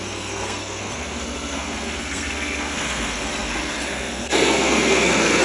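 Roborock S7 MaxV robot vacuum's suction fan running steadily on its quiet setting. About three-quarters of the way in it turns abruptly louder, running on the normal suction setting.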